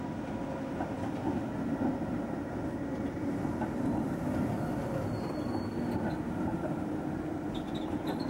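Articulated electric tram passing close by on street track, its wheels running on the rails, with a few short high wheel squeals in the second half.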